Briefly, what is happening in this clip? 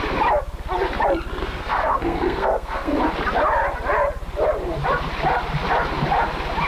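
Dogs barking and yelping in quick succession as they work a hog, over a steady low hum from the old videotape's sound track.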